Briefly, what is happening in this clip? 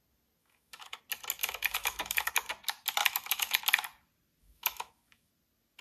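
Fast typing on a typewriter-style mechanical keyboard with round keycaps.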